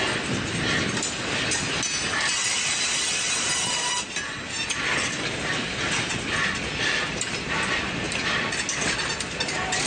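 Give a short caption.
A train's cars rolling along the track: steady wheel-on-rail noise with many irregular clicks.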